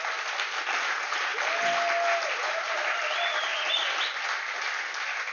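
Studio audience applauding steadily in response to a stand-up punchline.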